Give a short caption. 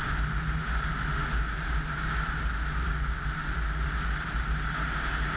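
A car driving steadily at highway speed on an asphalt road. The engine, tyres and wind blend into a constant, loud low rumble that does not change in pace.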